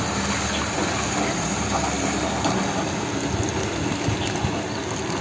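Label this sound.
rain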